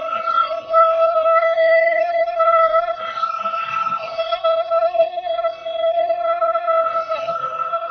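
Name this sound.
tornado siren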